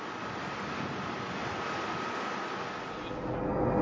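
A steady rushing noise. From about three seconds in it gives way to the low rumble of a moving bus heard inside its cabin.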